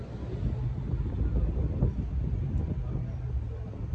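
Wind buffeting the microphone as a low, uneven rumble over outdoor street noise, with a voice faintly in it.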